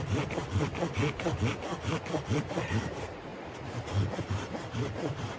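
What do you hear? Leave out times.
Hand saw cutting through a log in quick, steady back-and-forth strokes.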